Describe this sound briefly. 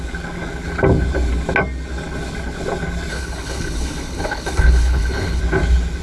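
Steady low rumble aboard a sport-fishing boat at sea.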